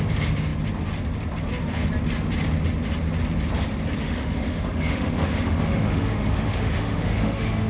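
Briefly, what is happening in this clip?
Traffic heard from a moving vehicle: a steady, loud low rumble of engines and tyre noise from trucks and buses driving close alongside.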